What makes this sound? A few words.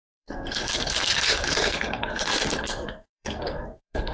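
foil wrapper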